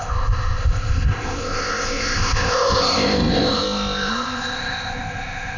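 Radio-controlled Sporter .46 model airplane's two-stroke .46 glow engine running flat out on a fly-by. Its whine rises in pitch as it comes in, is loudest about three seconds in, then drops in pitch and carries on lower as it flies away.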